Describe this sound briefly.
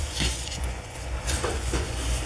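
Sheets of paper rustling and shuffling as they are picked up and laid flat on a table, in short scattered rustles over a faint steady low hum.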